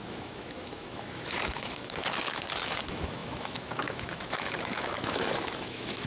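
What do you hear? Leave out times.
Loud crunching of Takis rolled tortilla chips being bitten and chewed, with the snack bag crinkling, in several bursts.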